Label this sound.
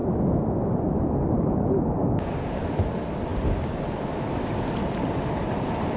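river rapids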